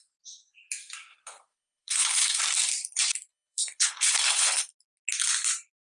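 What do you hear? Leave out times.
Parchment paper crinkling and rustling in several loud bursts as it is pressed into a small cardboard box and a slice of bread is set into it, after a few short rustles.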